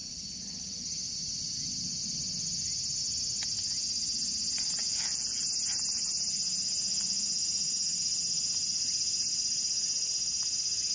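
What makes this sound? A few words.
insects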